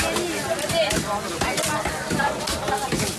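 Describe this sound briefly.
Heavy cleaver chopping through a large catla carp on a wooden block: sharp, irregular chops throughout, with voices chattering underneath.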